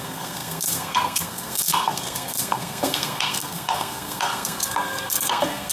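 Washed black rice being tipped from a bowl into a rice cooker's inner pot, the bowl and a wooden spoon knocking and clinking against the pot rim in about fifteen irregular sharp taps, some with a short metallic ring.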